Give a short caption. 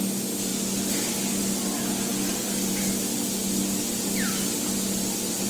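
Spray-foam equipment running: a steady machine hum with an even hiss, and a few short, louder hisses along the way.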